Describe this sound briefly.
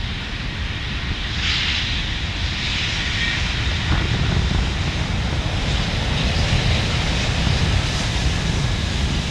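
Diesel-hauled train passing at a distance.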